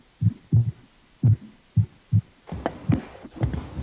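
About six short, dull thumps spaced unevenly over two and a half seconds, then two sharper clicks about three seconds in.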